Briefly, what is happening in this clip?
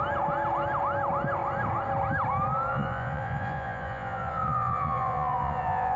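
Emergency vehicle siren: a fast repeated yelp.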